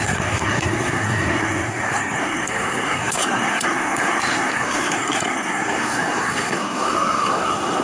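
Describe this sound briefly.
Fire Maple canister camp stove burning, its gas burner hissing steadily under the pot of water being heated.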